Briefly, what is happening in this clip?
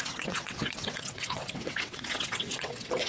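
Close-miked chewing and biting into chicken shawarma rolls: irregular wet clicks and small crunches.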